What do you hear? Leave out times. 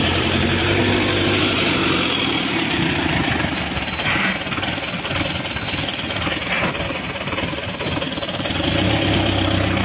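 Sonalika DI 60 4WD tractor's diesel engine running as it hauls a trailer loaded with soil.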